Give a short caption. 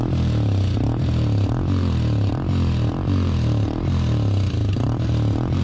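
Yamaha R15 V4's 155 cc single-cylinder engine running at idle through a newly fitted aftermarket R9 slip-on exhaust with its dB killer still in, heard close to the muffler outlet. It is a steady, even low exhaust note.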